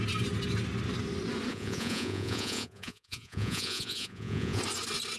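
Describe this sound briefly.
Drill press running with its bit cutting through steel flat bar: a steady motor hum under a scraping, grinding cutting noise. The cutting comes and goes.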